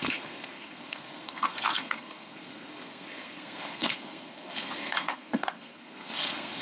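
Short crunchy clicks and chewing, someone eating crisps close to the microphone, mixed with a few sharp snaps from a bait catapult being drawn and fired to loose-feed the swim. The crunching is densest near the end.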